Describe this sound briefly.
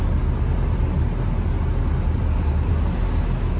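Steady low rumble of a car driving, tyre and engine noise with no distinct events.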